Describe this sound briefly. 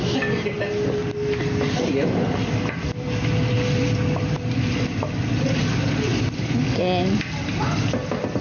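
Pieces of meat sizzling as they fry in oil in a nonstick pan, with a wooden spatula stirring them and scraping and knocking against the pan over and over.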